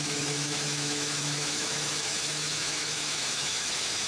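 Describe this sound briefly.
Plasma torch of a CNC H-beam cutting machine cutting through a steel beam.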